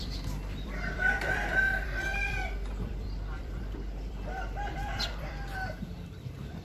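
Rooster crowing twice, each crow about a second and a half long, over a steady low rumble.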